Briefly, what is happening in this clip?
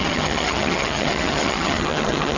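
River water flowing steadily, a continuous even hiss of moving water.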